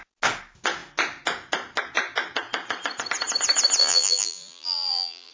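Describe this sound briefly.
Ping-pong ball bouncing on the table and coming to rest.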